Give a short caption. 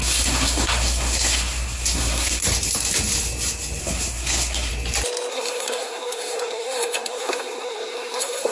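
Scattered light clicks, taps and rustles of hands handling things.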